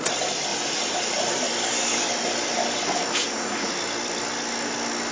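Electric vacuum pump switched on about a quarter second in, then running steadily as it draws the air out of a glass bell jar to lower the pressure over room-temperature water until it boils.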